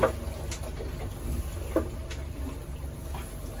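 Steady low rumble of a small fishing boat at sea in strong wind, with a few short knocks and clicks as a herring drift net is paid out over the stern.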